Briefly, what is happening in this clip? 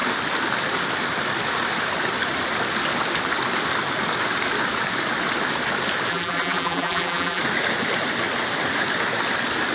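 Shallow rocky stream running fast over and around boulders: a steady, even rushing of water.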